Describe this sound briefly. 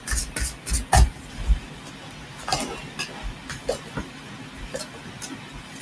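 Tarot cards being handled and shuffled in the hands.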